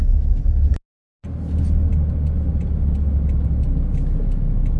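Steady low rumble of road and engine noise inside the cab of a moving Toyota Hilux pickup carrying a camper. The sound cuts out completely for a moment about a second in.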